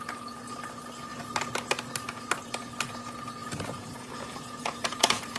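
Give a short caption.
Screwdriver backing screws out of a plastic plaque back. Small irregular clicks and taps of metal on plastic are scattered throughout, over a faint steady hum.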